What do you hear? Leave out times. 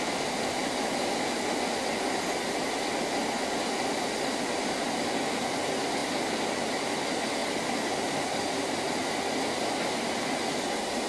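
Stadler Regio-Shuttle RS1 diesel railcar standing at the platform with its engine running steadily.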